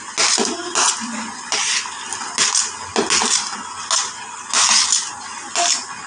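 A steel spoon scraping and clinking against a plate and pot while chopped watermelon rind is scooped into the pot, in a series of sharp clicks and short scrapes about once or twice a second.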